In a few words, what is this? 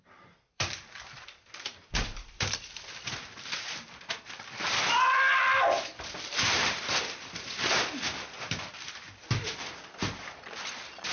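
paper tearing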